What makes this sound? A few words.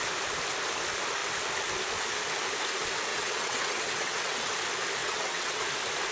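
stream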